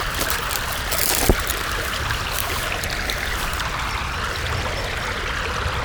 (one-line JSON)
{"title": "old part of river drava, melje - walk along the stream", "date": "2014-03-16 11:23:00", "latitude": "46.55", "longitude": "15.69", "timezone": "Europe/Ljubljana"}